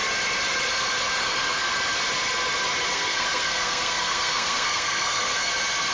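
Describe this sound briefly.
Milwaukee Sawzall reciprocating saw with a Torch Nitrus Carbide blade cutting through quarter-inch-thick steel pipe. The motor runs at a steady speed with the blade rasping against the metal, a continuous whine that holds even throughout.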